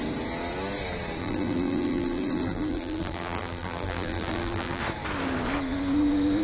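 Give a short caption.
Dirt bike engine running under load as it rides across loose sand, its revs rising and falling with the throttle.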